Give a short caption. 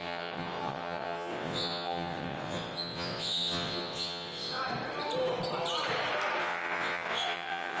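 Basketball game on a hardwood gym court: the ball bouncing, sneakers squeaking, and players and the bench shouting, echoing in the hall.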